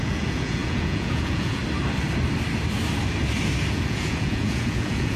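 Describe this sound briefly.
Freight train of hopper wagons rolling steadily past on the rails: a continuous low wheel-and-rail noise with a few faint clicks.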